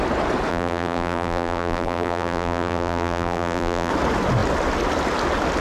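Steady rushing of a small river's flowing water.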